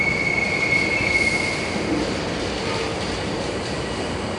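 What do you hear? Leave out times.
Hankyu 7000 series electric train pulling out and running past at close range, a continuous rumble of wheels and running gear.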